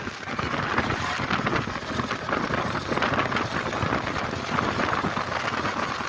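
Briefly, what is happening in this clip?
ATV (quad bike) engine running steadily, with a faint whine over a continuous rushing noise.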